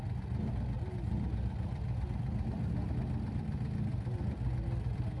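Vintage British motorcycle engine running at idle, a steady low beat from its firing pulses.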